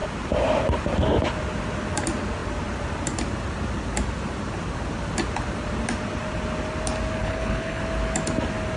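Sparse, irregular clicks of a computer mouse, about ten spread over several seconds, over a faint steady hum.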